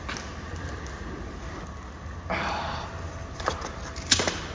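Light clicks and clatter of hard plastic number plates being handled and knocked together, with a sharp click near the end, over a low steady hum.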